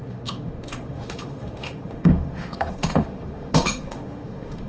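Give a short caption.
Spoons, chopsticks and ceramic rice bowls clinking and tapping as two people eat, in scattered short ticks.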